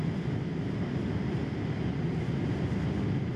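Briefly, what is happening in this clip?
Boeing 787 Dreamliner cabin in flight, heard from a window seat over the wing: a steady, deep noise of engines and rushing air, with a faint high whine.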